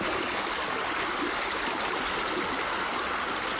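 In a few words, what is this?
running water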